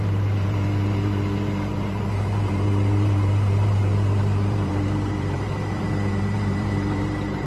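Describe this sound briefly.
Zero-turn riding mower engine running steadily while mowing grass.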